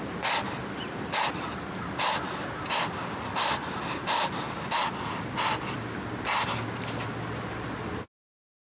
001 - Dog Running Up and Past, Panting
Field-Recording, Panting